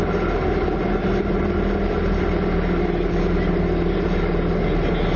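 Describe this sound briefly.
Touring motorcycle's engine running steadily at cruising speed.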